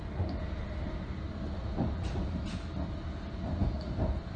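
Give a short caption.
Inside a London Underground District Line S7 Stock carriage in motion.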